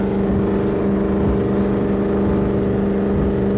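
Performance powerboat's engine running at a steady pitch while the boat is under way, over a rush of wind and water noise.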